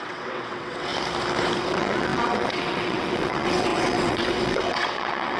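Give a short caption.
Hockey skates scraping and carving on rink ice as players skate in.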